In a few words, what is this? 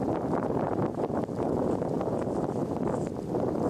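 wind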